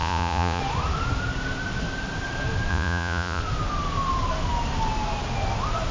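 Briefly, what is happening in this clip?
Steady road and wind noise from a moving car.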